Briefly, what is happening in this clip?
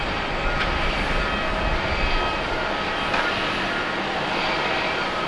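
Airbus A350-900's Rolls-Royce Trent XWB engines whining steadily as the jet comes over the threshold and touches down.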